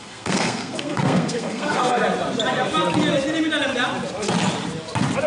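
Sharp smacks of a volleyball being hit during a rally, four in all: a pair about half a second in and a pair near the end. Players' voices call out between the hits.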